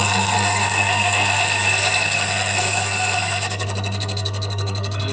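Silca AY100 key cutting machine's cutter wheel grinding a notch into a key blank over the steady hum of its running motor. The cut is loud and high-pitched for about four seconds, then turns lighter and rapidly pulsing as the blank is eased along the cutter.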